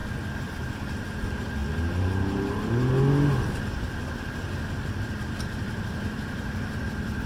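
Pontoon boat's outboard motor running, throttled up for a couple of seconds about halfway through with a rising pitch as it pushes the boat up onto its trailer, then easing back.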